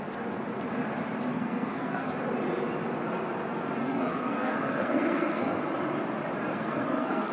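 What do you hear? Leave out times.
Recorded bird calls played from hanging bird cages.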